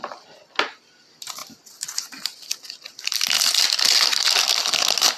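Wrapper of a Donruss baseball card pack being torn open by hand: a few small clicks and rustles, then from about three seconds in a loud, dense crinkling as the wrapper is pulled apart.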